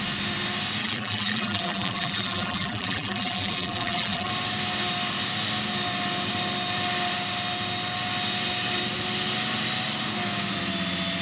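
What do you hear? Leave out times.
Claas Jaguar self-propelled forage harvester at work chopping rye: a steady engine and chopper drone with a high whine.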